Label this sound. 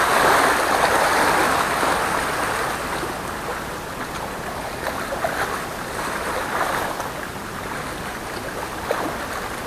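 waves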